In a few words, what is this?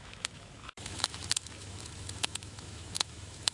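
fire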